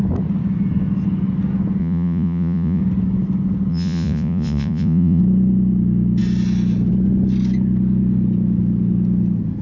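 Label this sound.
truck engine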